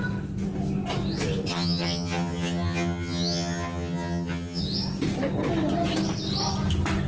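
Small birds chirping outdoors: short rising chirps, often in pairs, repeating about once a second, with scattered faint clicks.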